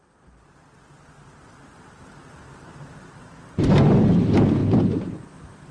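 A sudden, very loud bang about three and a half seconds in, with a few sharp cracks, lasting about a second and a half, over a rising rush of noise from a squall.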